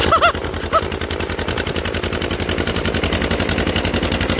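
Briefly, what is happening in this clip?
Tractor engine running steadily, a fast even low pulsing throughout.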